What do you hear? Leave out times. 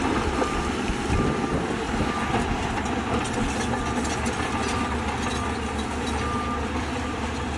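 Diesel engines of Shantui bulldozers and dump trucks running steadily under load.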